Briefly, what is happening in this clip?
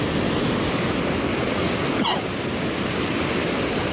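River North Esk rushing over rapids: a steady rush of water.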